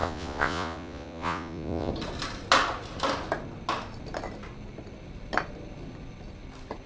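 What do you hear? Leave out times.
Irregular sharp clinks and knocks of masonry work at a scaffold: metal tools, buckets and stones being handled and set down, each knock ringing briefly.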